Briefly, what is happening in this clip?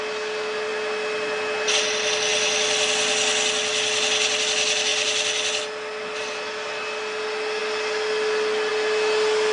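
Harrison 140 metal lathe running at a steady speed while the tool turns the outside diameter of a resin-impregnated fibre gear blank, a dry rasping cutting noise that swells in two stretches over the machine's steady hum.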